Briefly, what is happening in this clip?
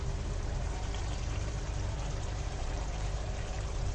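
Chicken curry simmering in a frying pan, bubbling and sizzling steadily over a low hum.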